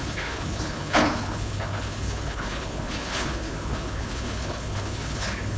Eichenstraße, Elsdorf, Deutschland - Melkanlage
Klänge der Melkanlage während der Melkzeit. Zu hören sind die Geräusche der durch die Anlage rotierenden Kühe, das Pumpen der Anlage, die Metallgerüste, etc.
Landkreis Rotenburg, Niedersachsen, Deutschland, 20 July 2019